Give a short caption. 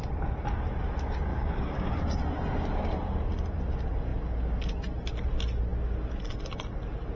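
Hands working waterproof tape around a corrugated plastic washer drain hose: scattered short crinkles, clicks and scrapes of tape and hose being handled.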